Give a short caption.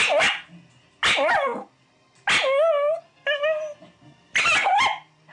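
Scottish terrier barking.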